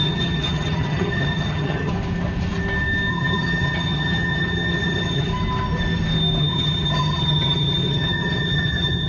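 Canadian Pacific freight train of covered hopper cars rolling past: a steady rumble of wheels on rail, with high squealing wheel tones that come and go.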